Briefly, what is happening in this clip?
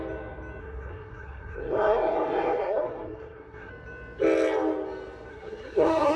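A Nathan K5LA five-chime train horn sounds the grade-crossing pattern, long, long, short, long, over the ringing of the crossing bells.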